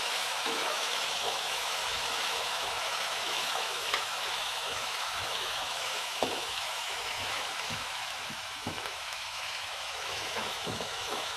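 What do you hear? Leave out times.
Ginger-garlic paste sizzling in hot oil with whole spices in a steel kadhai, stirred with a spatula that clinks against the pan a few times.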